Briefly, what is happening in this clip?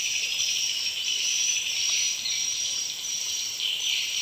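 Chorus of tropical insects: a dense, high-pitched shrilling and trilling with a steady shrill tone on top, going on without a break.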